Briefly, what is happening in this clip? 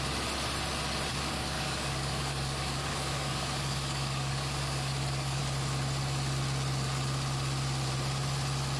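Mahindra Arjun Novo 655 DI tractor's four-cylinder diesel engine running steadily with a deep hum, driving a PTO-powered rotavator as it works soil at creeper speed.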